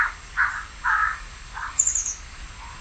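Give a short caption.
A series of about ten harsh, rasping animal calls.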